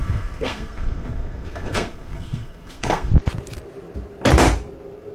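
A handful of separate knocks and thuds, the strongest and longest about four and a half seconds in.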